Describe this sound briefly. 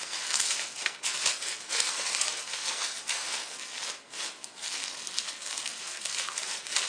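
Plastic wrapping being pulled and torn open by hand: a dense, continuous crinkling with many sharp crackles.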